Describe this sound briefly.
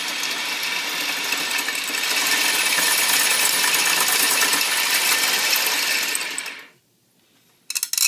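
Metal clicks and clinks of washers, nuts and a threaded rod being handled.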